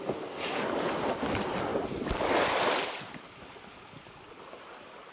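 Rushing noise of wind and water on a compact camera's microphone aboard a moving kayak, loud for about three seconds, then dropping suddenly to a softer steady hiss.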